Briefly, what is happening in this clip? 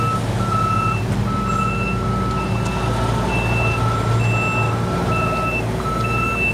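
Heavy diesel road-construction machinery running.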